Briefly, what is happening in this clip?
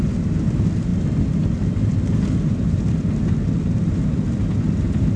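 Cabin noise of a Boeing 737 Next Generation taking off: its CFM56-7B engines at takeoff thrust make a loud, steady, deep rumble through the takeoff roll and liftoff.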